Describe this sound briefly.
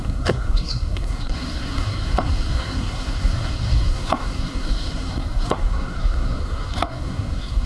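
Steel cleaver chopping vegetables on a thick wooden board.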